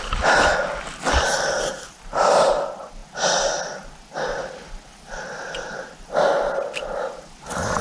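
A hiker breathing hard, with a breath of air about once a second.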